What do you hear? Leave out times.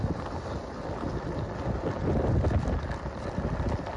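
Loud wind noise buffeting the microphone, a rough, gusting rumble and hiss that starts abruptly and rises and falls unevenly.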